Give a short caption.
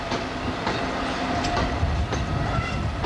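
Empty MGR coal hopper wagons running past over jointed track, clicking irregularly over the rail joints, under the low drone of the Class 56 diesel locomotive propelling them. Thin, high wheel squeal comes and goes.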